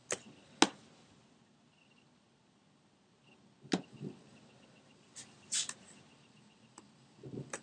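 Scattered computer mouse clicks: a few sharp single ticks spaced irregularly over several seconds, with quiet between, as a clone stamp tool is clicked on the image.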